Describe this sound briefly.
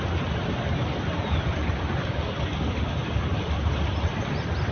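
Steady outdoor background noise: an even hiss over a low, unsteady rumble, with no distinct event.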